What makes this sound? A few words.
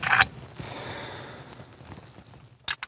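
metal clinking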